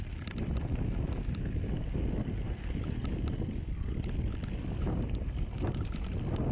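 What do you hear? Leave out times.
Mountain bike rolling down a dirt trail: a steady rumble of tyres and wind buffeting the microphone, with the bike rattling over the ground.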